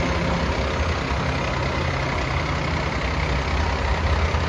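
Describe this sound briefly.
The Mack MP8 inline-six diesel of a Mack Granite dump truck idling steadily, a low, even rumble.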